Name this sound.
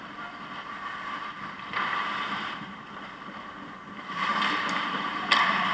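ice skates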